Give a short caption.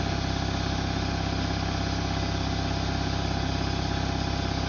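Ingersoll Rand 60-gallon, 5 hp electric stationary air compressor (model SS5L5) running steadily on its first start, its pump filling the tank with air.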